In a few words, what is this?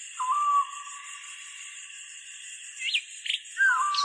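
birds and surf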